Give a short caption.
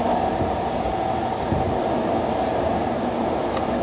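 Car driving in city traffic.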